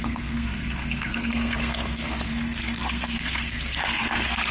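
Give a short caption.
Feet wading and sloshing through shallow muddy water.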